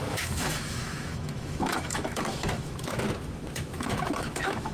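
A series of sharp clicks and knocks, about eight over a few seconds, from plastic takeout trays and a tray-sealing machine being handled at a food counter.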